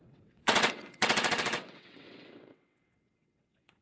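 Heckler & Koch G36 assault rifle (5.56 mm) firing two short bursts of automatic fire about a second in, the second a little longer, with an echo trailing off for about a second afterwards.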